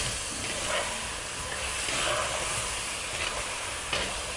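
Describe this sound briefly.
Onions, drumsticks and crushed tomato sizzling in hot oil in a kadai as a metal spatula stirs them, with a sharper scrape or knock of the spatula against the pan now and then.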